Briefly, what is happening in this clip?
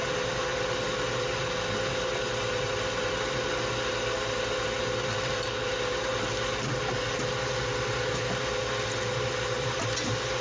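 CH CM0203B automatic chamfering machine running steadily: a constant machine hum and grinding from the wheel chamfering the ends of metal bars.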